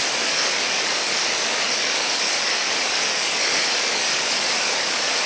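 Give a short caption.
Steady rush of whitewater pouring over a low river ledge and churning in the hole below, an even hiss with no breaks.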